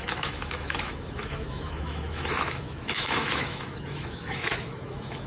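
Clear plastic garment pouch crinkling and rustling as it is handled and opened, with a few sharp crackles, the loudest about three seconds in, over a low steady hum.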